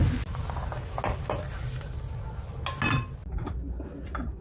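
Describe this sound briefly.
Braised tofu and enoki mushrooms in sauce sizzling steadily in an enameled cast-iron pan on a gas burner.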